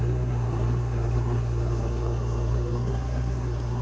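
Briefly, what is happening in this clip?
Diesel engines running steadily at a low idle, the Mahindra 475 DI tractor close by and the JCB 3DX backhoe loader working just behind it. The level swells and dips a little a few times.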